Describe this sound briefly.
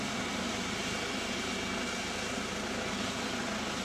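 Eurocopter EC135 air ambulance helicopter running on the ground: a steady turbine whine over an even rush, unchanging in level.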